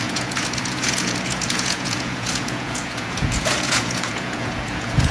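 Aluminium foil crinkling and crackling irregularly as it is folded and pressed by hand into a packet, with a few low thumps near the end.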